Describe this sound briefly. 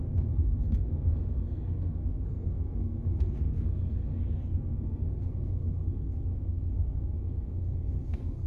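Car driving at town speed, heard from inside the cabin: a steady low rumble of engine and tyres on the road.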